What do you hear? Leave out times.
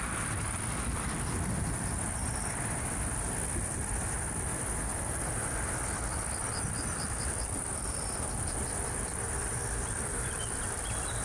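Insects chirring steadily at a high pitch over a low, steady rumble of distant diesel locomotives. Short bird chirps come and go.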